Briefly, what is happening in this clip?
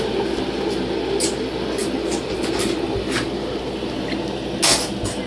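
Several fidget spinners spinning on a wooden table, making a steady whir.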